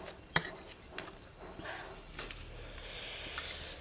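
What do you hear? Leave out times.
Close-up eating sounds.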